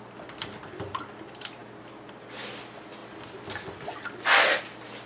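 Two plastic soda bottles joined neck to neck handled while water swirls down from one into the other: small clicks and crinkles of the plastic, with one short, loud rush of noise about four and a half seconds in.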